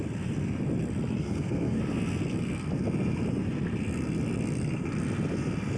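Wind buffeting the phone's microphone, a steady rough low rumble.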